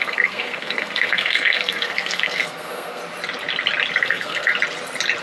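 Blowing through a straw into a bowl of soapy water: a steady bubbling and crackling as the foam froths up. Two long blows with a short pause about two and a half seconds in.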